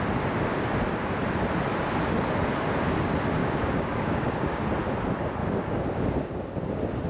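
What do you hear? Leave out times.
Steady wind rush on the microphone of a moving BMW R 1150 RS motorcycle, with the bike's running noise under it.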